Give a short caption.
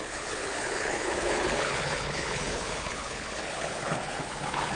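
1950s Marx F3 toy-train locomotive running noisily around the track, a steady mechanical whirring from its motor and drive.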